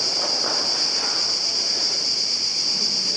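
Steady, high-pitched drone of insects, unbroken and unchanging in level.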